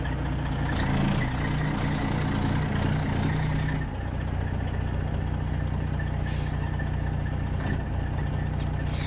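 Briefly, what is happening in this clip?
Semi truck's diesel engine running under load as the tractor pulls its tanker trailer forward over packed snow, the engine note shifting up and down several times.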